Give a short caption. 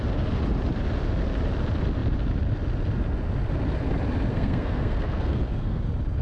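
Steady wind buffeting an action camera's microphone over the low rumble of a mountain bike descending a rough trail at speed, with scattered clicks and knocks from the bike and trail.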